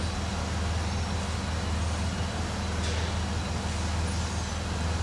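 Steady low hum with an even hiss over it: constant kitchen background noise from running machinery, with one faint click about three seconds in.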